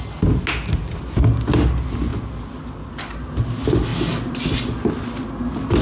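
Sneakers being handled and set down on a cardboard shoebox: a few short knocks and rubs as the shoes are placed and adjusted, the loudest knock about half a second in.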